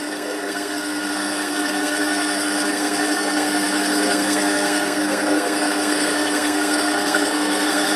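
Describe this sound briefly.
Small metal lathe running with a steady hum while a turning tool takes a light finishing cut on the outer rim of a spinning flywheel disc.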